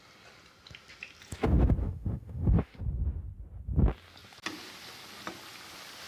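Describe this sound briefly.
Potato-onion besan pakoras deep-frying in hot oil, giving a steady sizzle.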